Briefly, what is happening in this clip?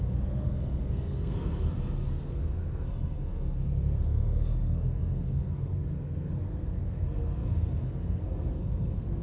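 Low, steady road rumble inside a moving car's cabin, with a few faint clicks.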